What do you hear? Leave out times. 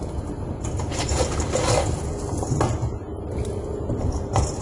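Broccoli florets being handled and dropped by the handful from a stainless steel colander into a pot of water: a quiet patter of rustles and small knocks.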